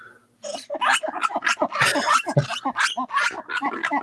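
Red ruffed lemurs giving their group yell, a ragged run of harsh calls starting about half a second in, heard through a phone video-call connection.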